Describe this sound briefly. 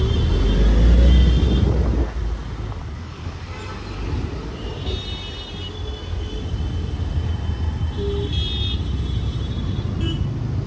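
Busy city road traffic.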